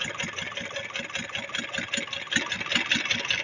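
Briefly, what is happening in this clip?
Boat engine running with a fast, even chugging.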